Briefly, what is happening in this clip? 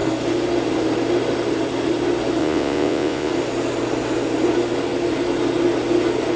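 Band saw running with a narrow 3/16-inch blade, cutting through a block of spalted wood: a steady motor hum under the rasp of the blade in the wood.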